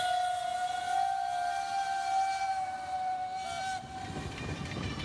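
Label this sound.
steam train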